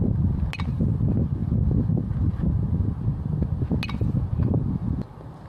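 Two sharp cracks of a bat hitting soft-tossed baseballs, about three seconds apart, each with a brief ring. Under them a low, uneven rumble cuts off suddenly near the end.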